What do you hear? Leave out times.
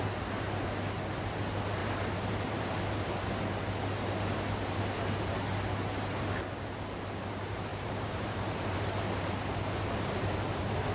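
Steady rush of splashing water at the surface of a large aquarium tank, with a steady low hum underneath.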